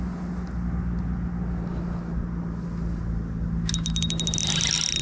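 Low steady rumble. About three and a half seconds in, a spinning reel starts being cranked: a fast run of clicks with a thin whine as line is wound in against a hooked fish.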